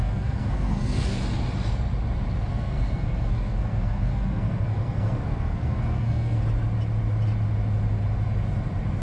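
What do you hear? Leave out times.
A truck's engine and road noise heard from inside the cab while driving: a steady low rumble.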